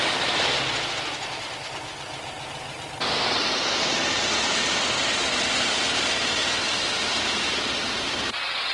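Snowcat tracked snow vehicle driving over snow with its engine running. The sound cuts abruptly to a steadier, hissier noise about three and a half seconds in, and changes again near the end.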